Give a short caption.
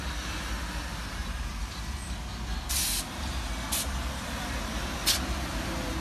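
Lowered Chevrolet S-10 pickup rolling slowly past with a steady low exhaust rumble. Four short hisses of released air cut in.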